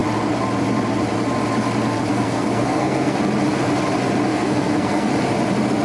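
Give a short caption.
V6 outboard motor running steadily at cruising speed, a constant engine drone over the rush of water from the boat's wake.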